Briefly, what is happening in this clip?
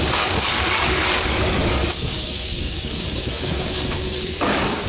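Automatic case erector and carton-sealing machine running, with pneumatic air cylinders forming the cases.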